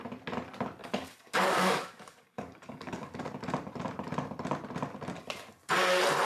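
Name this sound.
stick blender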